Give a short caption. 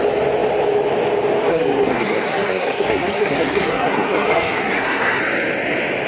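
Motorway traffic noise: a steady rush of passing vehicles.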